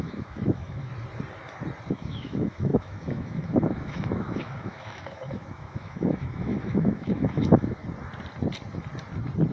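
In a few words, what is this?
wind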